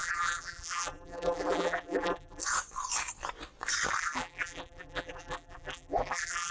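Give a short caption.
Close-miked biting and chewing of soft, powdery blocks of coloured ice: a continuous run of crunching and crackling as each bite breaks up in the mouth.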